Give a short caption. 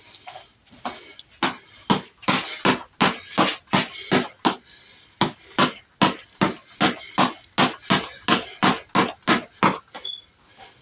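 Boxing reflex ball on a headband string being punched with bare fists.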